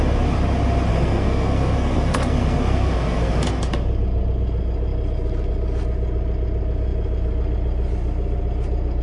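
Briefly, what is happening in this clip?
Mahindra 105S tractor's Doosan four-cylinder turbocharged diesel running steadily, heard from inside the cab.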